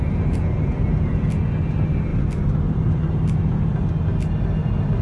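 Steady low rumble of road and engine noise inside a car cruising on a highway, with a faint tick about once a second.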